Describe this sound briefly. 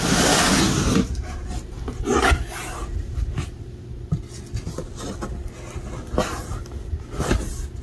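Cardboard box being opened by hand: the flaps and lid scrape and rub.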